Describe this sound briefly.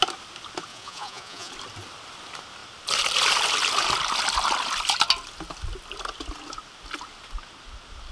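A whole raw chicken being washed by hand in a stainless steel bowl of water.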